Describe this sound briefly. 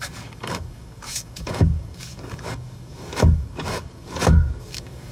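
Steering wheel tilt-and-telescope lever released and the wheel moved, giving scattered clicks and clunks.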